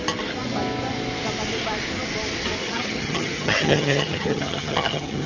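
Diced goat meat sizzling as it fries in a large wok, stirred with a long metal spatula that scrapes against the pan now and then. The meat is just starting to cook through.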